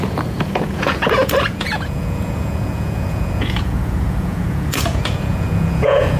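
One sharp click about four and a half seconds in, over a faint steady low hum and a faint high whine that comes and goes; no engine is running.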